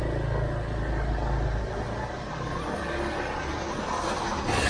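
Motorbike engine running while riding, a low rumble that eases off about two seconds in. A brief rushing noise near the end.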